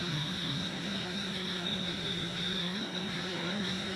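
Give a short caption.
Neewer FPV quadcopter's electric motors and propellers buzzing, heard through its onboard camera.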